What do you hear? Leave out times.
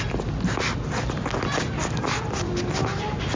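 Newborn golden retriever puppies nursing: faint wet suckling clicks and smacks.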